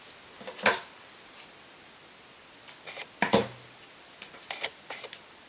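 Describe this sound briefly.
A few scattered light taps and clicks of paper pieces and scissors being handled on a wooden tabletop.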